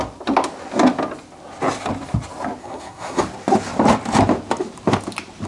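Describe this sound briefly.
Irregular knocks, taps and rubbing as the inner cover panel of a Zehnder ComfoAir 200 heat recovery ventilator is handled and pressed into place on the unit.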